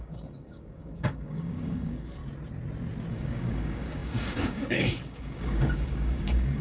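Low rumble of a passing motor vehicle, building over a few seconds and fading near the end. A sharp click comes about a second in, and two brief swishing noises come in the middle.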